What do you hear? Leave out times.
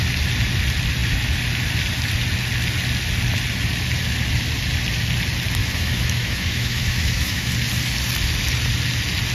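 Steady outdoor background noise: wind buffeting the microphone as a low, uneven rumble under an even hiss.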